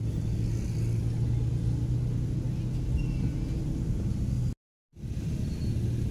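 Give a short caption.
Jeepney engine running, heard from inside the packed passenger cabin.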